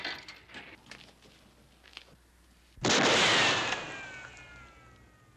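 A single gunshot from a western film's soundtrack about two and a half seconds in: a sudden loud blast with a ringing tail that falls in pitch as it dies away over about two seconds. A few light clicks and knocks come before it.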